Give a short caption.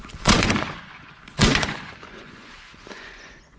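A pointing dog panting.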